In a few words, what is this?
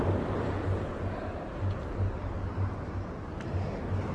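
wind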